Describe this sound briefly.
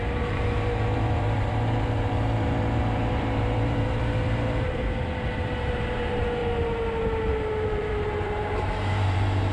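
Honda Monkey's small single-cylinder four-stroke engine running under way at steady cruising revs.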